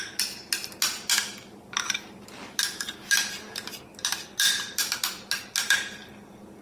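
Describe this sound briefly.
A utensil scraping and knocking against a glass measuring cup to work thick mayonnaise out of it, giving a string of irregular sharp clinks and taps.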